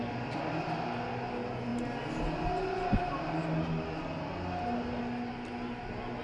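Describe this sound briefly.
Ice rink ambience during a stoppage in play.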